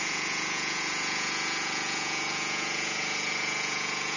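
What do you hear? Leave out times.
High-pressure washer pump of an underbody car-wash system running steadily, its zero-degree rotating and oscillating nozzles spraying jets of water with a continuous hiss over a steady machine hum.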